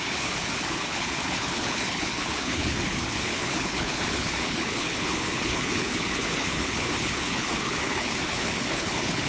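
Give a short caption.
Loud, steady roar of a muddy flash flood torrent rushing down a street in a heavy rainstorm.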